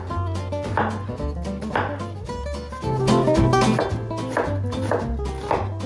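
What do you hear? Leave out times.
Kitchen knife cutting through an onion onto a wooden cutting board, each stroke ending in a sharp knock on the board.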